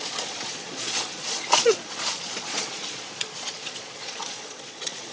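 Dry leaf litter crackling and rustling as macaques shift and crawl on it, with one short squeak about two seconds in.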